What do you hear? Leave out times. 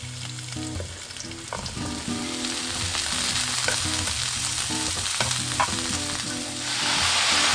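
Vienna sausages, onion and zucchini sizzling as they fry in a hot frying pan, stirred with a spatula that knocks against the pan now and then.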